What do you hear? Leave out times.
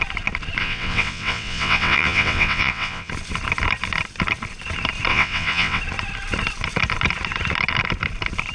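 Revvi 16 Plus electric balance bike riding over bumpy grass. The motor's whine rises and falls with the throttle, and the bike rattles and knocks over the bumps, with wind buffeting the microphone.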